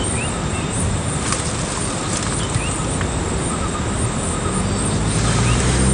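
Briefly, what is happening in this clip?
Outdoor wildlife ambience: a steady, high-pitched insect drone.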